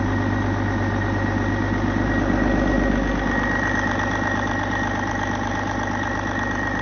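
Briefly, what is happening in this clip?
A Detroit Diesel DD15 14.8-litre inline-six diesel engine idling steadily, with a thin high whine held over the engine note.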